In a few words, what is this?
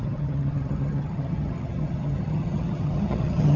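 truck engine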